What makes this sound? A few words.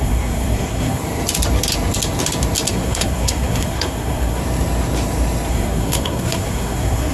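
ratchet strap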